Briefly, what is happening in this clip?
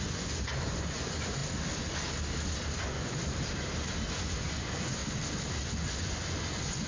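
Freight train of tank wagons rolling past: a steady rumble of steel wheels on rail.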